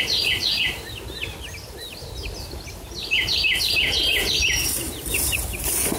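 A bird chirping in two quick runs of repeated high notes, about six a second. The first run ends about a second in, and the second starts a little past three seconds in.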